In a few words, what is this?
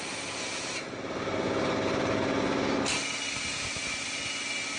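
washing machine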